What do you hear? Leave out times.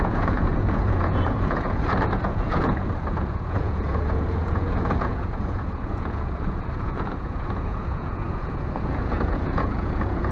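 A minibus engine running under way, a steady low rumble with scattered knocks and rattles.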